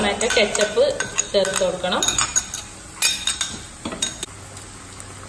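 Metal spoon clinking and scraping against a ceramic bowl as thick ketchup is scraped out into a wok, with a run of sharp clinks over the first four seconds, the loudest a little past three seconds.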